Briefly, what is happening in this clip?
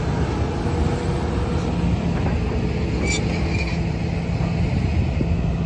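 Hitachi ZX290LC-5B excavator's Isuzu diesel engine running steadily at idle.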